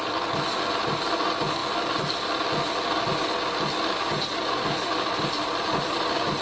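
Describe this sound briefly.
DeLonghi PrimaDonna Soul bean-to-cup coffee machine frothing and dispensing milk through its LatteCrema milk system.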